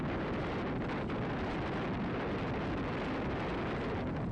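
Steady wind buffeting a microphone held out of the window of a moving MEMU passenger train, mixed with the rumble of the train running along the track.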